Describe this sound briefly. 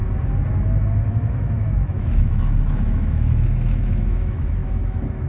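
Scania DC09 five-cylinder diesel of an articulated city bus idling while the bus stands still, heard from inside the cabin as a steady low rumble with a whine.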